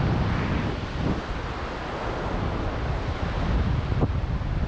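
Wind buffeting the microphone in uneven gusts, over the steady wash of surf breaking on the beach.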